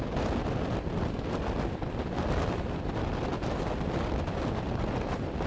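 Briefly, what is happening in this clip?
Wind rushing over the microphone at the open window of a moving passenger train, over the steady rumble of the carriage running along the rails.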